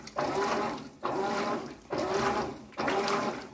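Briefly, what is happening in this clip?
GE GTW465ASN1WW top-load washing machine agitating a load of towels and rags.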